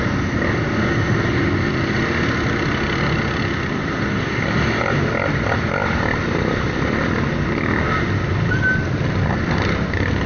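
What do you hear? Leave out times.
ATV engine running steadily while riding, heard from on board.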